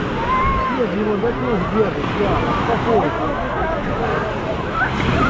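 Crowded beach: many overlapping voices of bathers, with calls and shouts, over the steady wash of small waves breaking at the shore.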